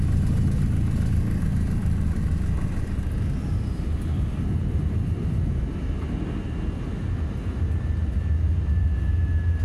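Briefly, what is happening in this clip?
Airbus A321 airliner at takeoff power, heard from inside the passenger cabin.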